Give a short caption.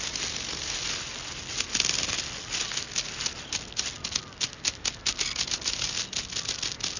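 Close handling noise: a loud rustle against the microphone.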